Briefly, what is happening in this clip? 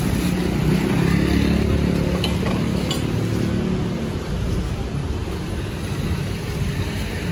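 Road traffic.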